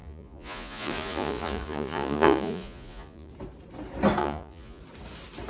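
Plastic bag rustling as food containers are handled and dropped in, followed by a couple of short knocks from containers or refrigerator shelves.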